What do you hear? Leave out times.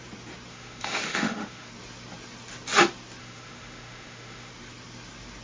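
Brief handling noises.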